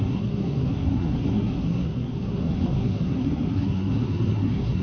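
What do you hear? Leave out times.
Steady low rumble in the cabin of an Airbus A380 taxiing, with a faint steady high-pitched whine above it.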